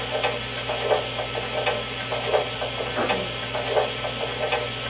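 The onboard Proto-Sound 2 sound system of an MTH RailKing PRR M1a model steam locomotive, part-way through its extended startup sequence: soft, evenly spaced pulses about three every two seconds, over a steady electrical hum.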